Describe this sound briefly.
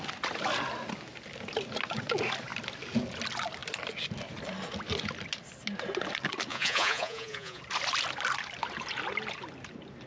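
A flathead catfish and a blue catfish splashing in shallow water as they are released, in irregular bursts.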